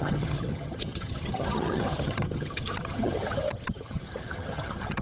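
Wading and splashing in shallow stream water as a kayaker climbs out, with scattered sharp clicks and knocks.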